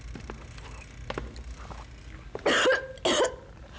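A woman coughing twice in quick succession, short harsh coughs, just after gulping down a glass of strong drink.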